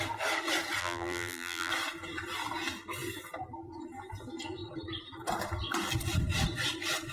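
Large dong leaves rustling and scraping against a woven bamboo winnowing tray as they are laid out and pressed flat, in irregular handling sounds. There is a quieter stretch a little past the middle.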